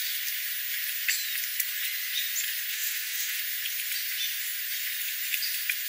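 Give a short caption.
Birds foraging on gravel: scattered light ticks of pecking at seed and a few brief, high chirps over a faint steady hiss.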